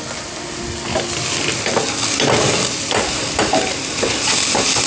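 Kitchen prep at a counter: about half a dozen light, separate knocks and clicks over a faint hiss.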